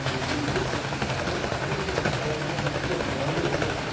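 HO-gauge brass model train of old-style passenger coaches running past on metal track: a steady metallic rolling noise with quick, regular ticks of the wheels over rail joints.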